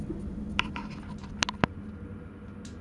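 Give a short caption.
Inside a Sprinter train's driver's cab.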